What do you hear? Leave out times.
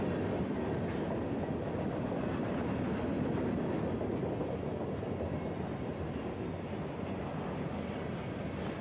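Freight cars of a Union Pacific train rolling past close by: a steady, loud noise of steel wheels on rail, with many quick clicks of the wheels passing over the rail.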